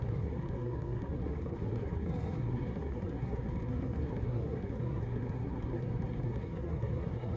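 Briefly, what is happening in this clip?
Detroit Diesel Series 60 inline-six diesel of an MCI D4000 coach running steadily, heard from inside the bus.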